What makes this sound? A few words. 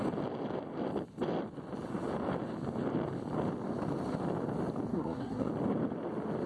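snow riding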